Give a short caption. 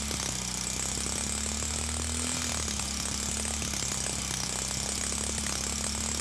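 Honda CB Shine single-cylinder four-stroke engine running with its valve cover off and a loud mechanical knocking noise. Its speed rises and falls slightly. The mechanic puts the noise down to engine oil not reaching the rocker arms in the cylinder head.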